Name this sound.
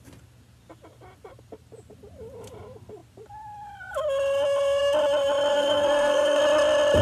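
chicken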